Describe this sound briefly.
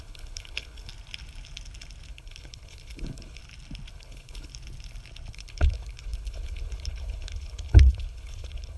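Underwater sound through an action camera's waterproof housing: a low rush of water movement with faint crackling.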